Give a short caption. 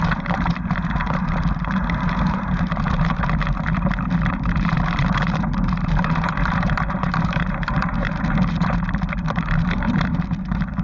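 Continuous riding noise of a bike travelling along a rough dirt forest trail, picked up by an onboard camera: a steady low drone with frequent small knocks and rattles from the bumpy ground.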